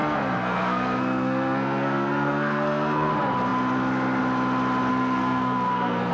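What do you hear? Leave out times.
A vehicle engine pulling under load through the gears.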